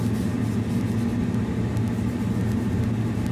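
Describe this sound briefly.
A steady low mechanical hum from an unseen machine. A few short clicks and rustles come through it as a metal tin of finishing wax and a cloth are handled.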